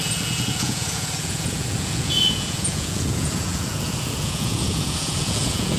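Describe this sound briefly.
Busy road traffic: truck and motorcycle engines running and tyres on a rough road, a steady low rumble.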